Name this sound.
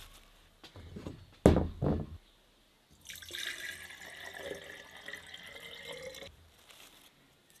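chicken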